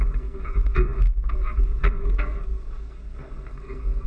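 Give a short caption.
Low, buffeting rumble of water and wind against a radio-controlled model yacht's hull, picked up by a camera mounted on its deck, with scattered knocks and clicks as the boat's rig is handled and a steady hum underneath.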